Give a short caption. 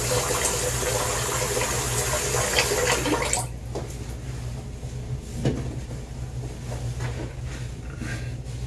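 Bathroom sink tap running while the face is rinsed after a shave.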